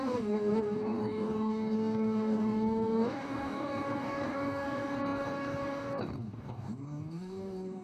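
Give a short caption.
Electric whine of the Volantex Vector 70 RC racing boat's 1800 kV brushless motor running at speed, picked up by a camera mounted on the hull.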